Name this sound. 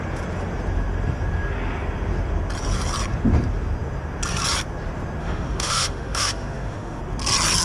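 trowel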